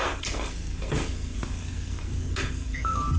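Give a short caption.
A black spatula stirring and pressing thick semolina halwa in a stainless steel frying pan, knocking and scraping against the pan about a dozen times at irregular intervals.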